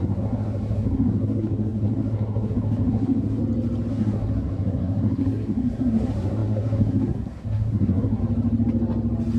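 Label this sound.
vehicle engine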